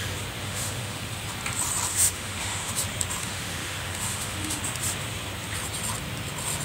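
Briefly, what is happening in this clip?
Ballpoint pen writing numbers on notebook paper.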